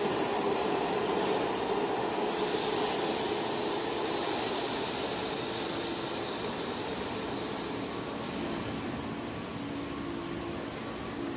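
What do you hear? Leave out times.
New York City subway trains in the station: a steady low hum.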